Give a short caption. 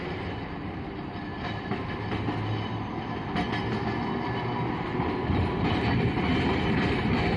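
Hiroshima Electric Railway streetcar No. 1914, an old former Kyoto city tram, rolling across a street-track junction.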